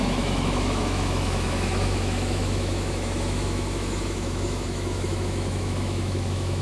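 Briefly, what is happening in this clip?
Diesel engines of a JCB 3DX backhoe loader and a Swaraj 744 XT tractor running steadily, a low drone throughout.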